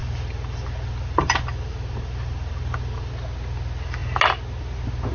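Two short, sharp clicks as a small spinning-reel bearing and a metal pick are handled on the workbench: a light one about one and a half seconds in, and a louder one near the end. A steady low hum runs underneath.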